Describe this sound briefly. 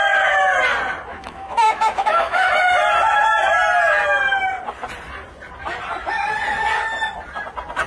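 Red Shouldered Yokohama roosters crowing in a flock.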